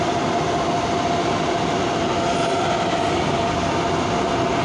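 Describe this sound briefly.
Škoda-built ChS4 electric locomotive starting a passenger train out of the station at low speed.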